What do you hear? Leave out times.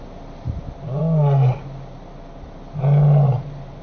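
A lion roaring.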